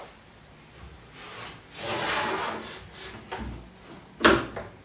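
A wooden panel scraping against a wooden bench frame for about a second, then one sharp knock as it comes to rest.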